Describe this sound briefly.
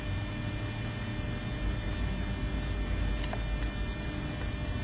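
Steady low electrical hum with background hiss, a faint tick or two.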